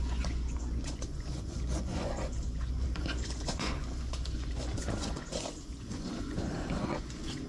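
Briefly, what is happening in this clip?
Scattered sharp knocks and clicks over a steady low rumble.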